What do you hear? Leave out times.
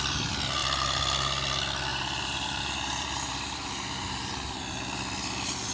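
Diesel farm tractor engine running steadily, getting louder and louder as it draws nearer.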